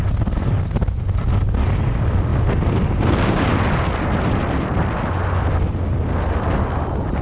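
Loud wind buffeting on the microphone over a steady low rumble, as on a moving ride, easing briefly about a second in and again past the middle.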